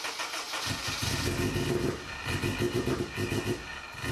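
A supercharged 2004 Honda S2000's 2.2-litre four-cylinder engine struggling to start, firing in uneven pulsing runs that falter and pick up again: the engine is flooded with fuel.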